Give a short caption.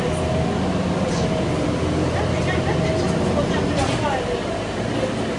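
Cabin sound of a 2012 New Flyer C40LF city bus under way.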